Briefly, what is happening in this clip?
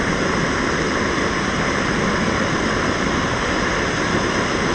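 Jetboil Flash canister gas stove burning on full, a steady noise with no breaks, while the water in its cup heats toward the boil.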